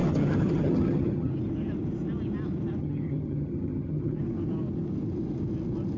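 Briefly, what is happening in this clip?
Steady low rumble of a jet airliner's cabin noise in flight, engines and airflow.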